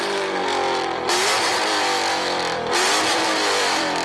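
Dodge Challenger's engine revved hard through a loud exhaust. The pitch climbs near the start and again about three seconds in, falling back in between.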